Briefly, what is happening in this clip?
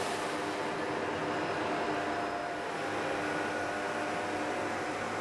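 Shark DuoClean upright vacuum cleaner running on its hard-floor setting over tiles: a steady motor hum and airflow rush.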